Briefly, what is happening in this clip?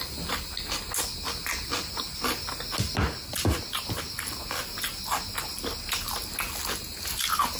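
Close-miked eating sounds of a mukbang meal of spicy mutton fat curry, oily fried potato and rice.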